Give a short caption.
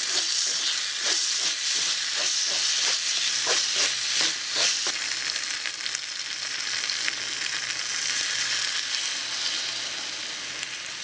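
Mushrooms sizzling in a miniature metal wok, stirred and scraped with a small wooden spatula, with many light clicks of the spatula on the pan.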